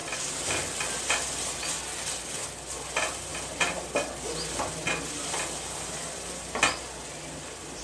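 A wooden spatula stirring and scraping shredded cabbage, carrots and beans in a stainless steel pan, with irregular scrapes and taps over a light sizzle. One louder knock comes about six and a half seconds in.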